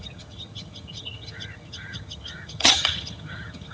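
A single sharp shot from the M22 about three-quarters of the way in, followed a fraction of a second later by a second, weaker crack. Birds call faintly and repeatedly underneath.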